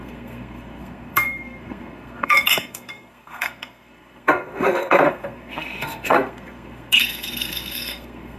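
A metal spoon and wooden chopsticks clinking and scraping against a porcelain bowl as thick sauce is scooped in and stirred: a series of separate sharp knocks, the loudest cluster about two seconds in. About six and a half seconds in comes a brief hissing scrape lasting about a second.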